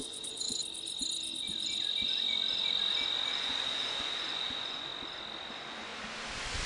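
Crickets chirping, with soft ticks about twice a second under them. From about the middle, a wind-like whoosh swells steadily and grows into a loud rush at the end.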